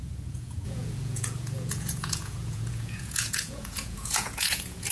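Sharp plastic clicks and snaps from a hollow plastic toy ball being handled in the fingers, starting about three seconds in and loudest near the end.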